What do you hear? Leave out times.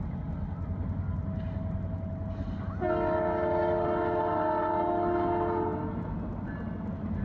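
Canadian Pacific Holiday Train passing, a steady low rumble of the rolling train.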